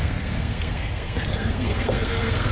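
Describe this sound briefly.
Busy town street noise: a steady low rumble with faint voices of passers-by.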